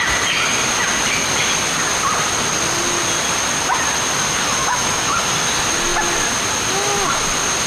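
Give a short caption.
Rainforest stream ambience: a steady rush of flowing water under a constant high-pitched whine.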